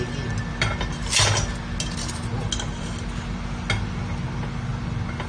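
Stainless steel tongs clinking against a stainless steel pot while handling steamed lobsters: one loud clank about a second in and a few lighter clicks.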